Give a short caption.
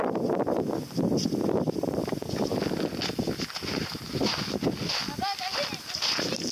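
Footsteps scrambling over granite rock and landing on sand, a run of short knocks and scuffs.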